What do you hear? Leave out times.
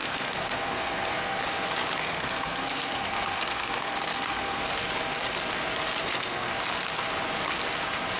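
Toilet paper packing machine running: a steady mechanical noise with a dense, irregular clatter of clicks and a faint steady tone underneath.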